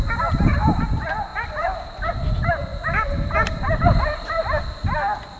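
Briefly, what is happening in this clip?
A pack of deer hounds baying in many short, overlapping calls: the dogs giving voice as they run a deer.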